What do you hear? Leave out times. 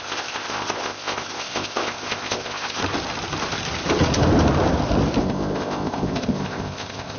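Heavy rain mixed with small hail pelting a road in a steady dense hiss, with scattered sharp ticks.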